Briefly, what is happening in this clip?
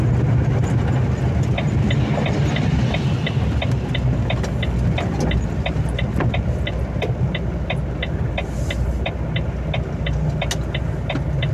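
Volvo FH 460 truck's six-cylinder diesel engine heard from inside the cab.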